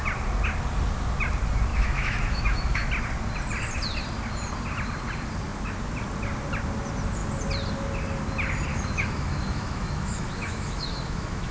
Norra Vånga - Norra Vånga village
Field recording of the village Norra Vånga on a sunny spring day. Recorded with Zoom H5 using custom made binuaral microphones. Sounds best with headphones.
Kvänum, Sweden, 3 March